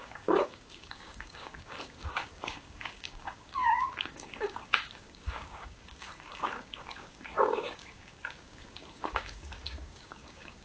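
Kittens and their mother cat chewing and biting at chicken, a steady scatter of small wet clicks and crunches, with one short kitten mew about four seconds in.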